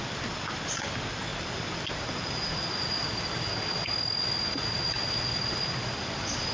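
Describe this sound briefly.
An insect trilling steadily at one high pitch, with scattered small sharp clicks from eating by hand.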